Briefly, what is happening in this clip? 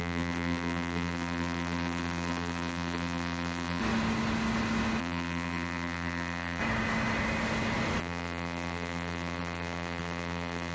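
Fire engine's diesel engine running steadily at raised revs, driving its pump to feed the hose lines.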